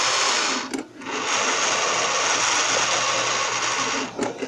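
Small electric motor and gears of a Piko BR 80 HO-scale model steam locomotive running steadily under track power. It cuts out for a moment about a second in and stops near the end, dropouts the owner puts down to a dirty rail.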